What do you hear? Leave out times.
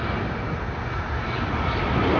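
Jet engines of a Delta Boeing 737 at takeoff thrust as it lifts off and climbs out.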